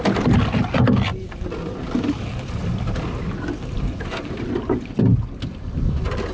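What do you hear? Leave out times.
Water splashing and dripping off a nylon fishing net as it is hauled hand over hand into a small boat, over a steady low rumble of water and wind.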